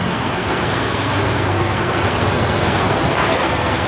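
Steady street traffic noise: a continuous low hum of passing motorbikes and cars under an even hiss.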